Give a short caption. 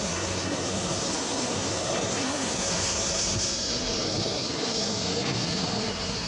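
Steady hum and hiss of workshop machinery in a steel fabrication shed.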